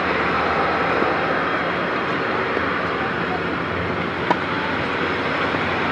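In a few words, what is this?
tennis racket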